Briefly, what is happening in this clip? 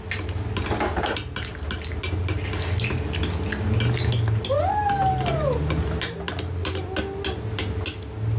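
Close-up eating sounds: wet chewing and mouth clicks as spicy boneless chicken feet and dumplings are eaten, with chopsticks and a wooden spoon tapping and scraping a glass plate, over a steady low hum.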